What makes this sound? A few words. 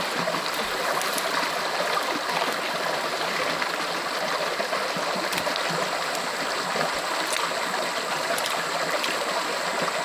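stream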